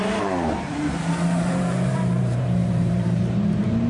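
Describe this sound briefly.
Sports car engines revving and passing close by, their pitch sweeping up and falling away several times.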